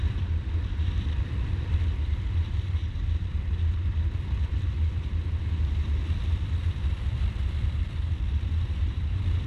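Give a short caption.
Ducati Multistrada motorcycle being ridden at a steady pace, heard from on the bike: a constant, loud low rumble of engine and rushing air, with no clear revving.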